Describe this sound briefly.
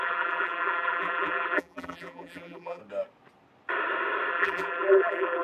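Uniden CB radio's speaker playing garbled, unintelligible voices from other stations, with several steady whistling tones and static over them, as heard from long-distance stations on the CB band.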